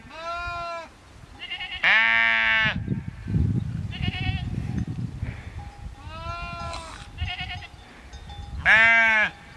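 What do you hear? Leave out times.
A flock of sheep bleating.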